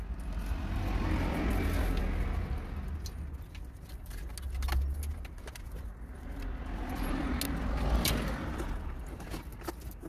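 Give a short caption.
Stubborn plastic wiring-harness connectors being pried and tugged off the back of a car stereo: rustling and rattling of the wire bundle and the stereo's metal case, with scattered sharp plastic clicks.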